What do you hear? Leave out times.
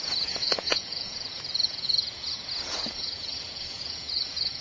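A chorus of insects chirping in a steady, high, finely pulsing trill, with a few scattered rustles and steps in the grass.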